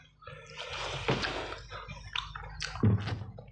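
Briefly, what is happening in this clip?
Close-up wet eating sounds from hand-eating rice and saucy chicken: irregular squelches, lip smacks and chewing clicks.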